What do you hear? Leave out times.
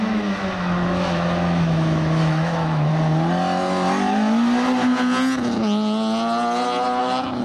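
Rally hatchback engines revving hard through cone chicanes, first a Peugeot 106: the engine note climbs and drops again and again as the drivers go on and off the throttle and change gear.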